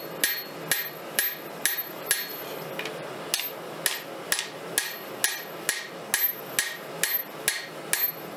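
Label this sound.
hammer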